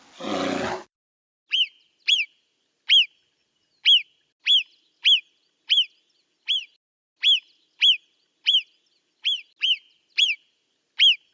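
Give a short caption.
Eurasian brown bear growling in deep, rough roars, mostly in pairs of a long and a shorter call.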